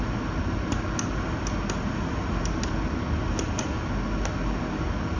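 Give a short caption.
Scattered faint plastic clicks of buttons pressed on a handheld frequency counter and the radio's push-to-talk microphone, over a low steady background hum.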